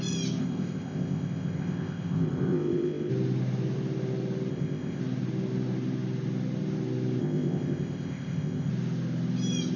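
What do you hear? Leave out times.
Small petrol lawn mower engine running steadily at a constant speed.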